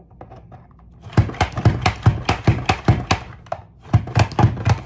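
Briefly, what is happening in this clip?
Zucchini being sliced on a Rapid Prep Mandolin.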